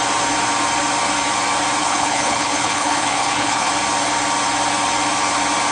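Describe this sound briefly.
Film projector running: a steady whir of its motor and fan with a constant hum in it.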